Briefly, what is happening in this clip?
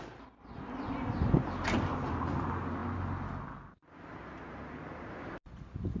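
Outdoor street sound: a steady hum of traffic, with knocks and rustles of bags being carried and loaded into a car boot. The sound cuts off abruptly several times between shots.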